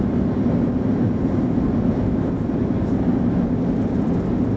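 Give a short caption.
Steady cabin drone inside an Airbus A340-300 descending on approach: engine noise and airflow over the fuselage, an even low hum with no changes.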